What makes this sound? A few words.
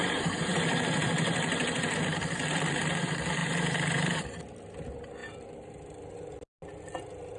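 drill press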